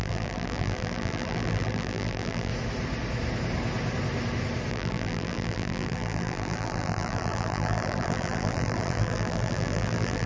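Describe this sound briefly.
Diesel engines of heavy earthmoving machinery and dump trucks running, a steady low drone throughout.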